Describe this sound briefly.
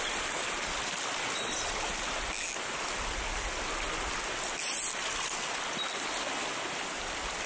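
Mountain stream running with a steady rush of water, with a few brief sharp sounds over it.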